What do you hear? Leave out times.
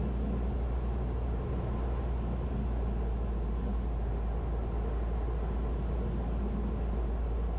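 Cessna 172's piston engine and propeller droning steadily in cruise, heard from inside the cabin as a constant low hum with airflow noise.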